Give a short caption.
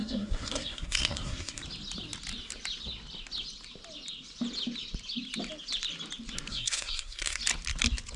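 Birds chirping, with small clicks and rustles of a plastic drink-powder packet being handled close by.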